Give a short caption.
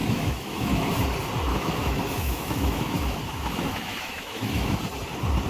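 Suburban EMU local train coaches rushing past close by: a loud rumble with a rapid, rhythmic clatter of wheels knocking over the rail joints.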